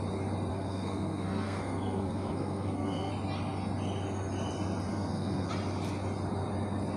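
A steady low hum with a few faint, short bird calls over it.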